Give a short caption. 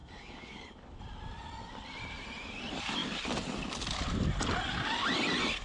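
Traxxas Sledge RC monster truck's brushless electric motor whining, rising in pitch as it speeds up and getting louder, over a rough noise of tyres on dirt and gravel.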